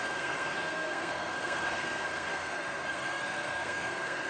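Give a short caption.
Large radio-controlled scale Kamov Ka-32 helicopter flying, its coaxial contra-rotating rotors and drive giving a steady, even rotor noise with a thin high whine over it.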